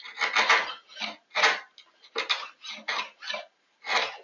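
Kirschen 6mm mortise chisel pared by hand along the bottom of a narrow housing (dado) in softwood, a quick, uneven run of scraping strokes, roughly two a second, as waste is cut out of the groove.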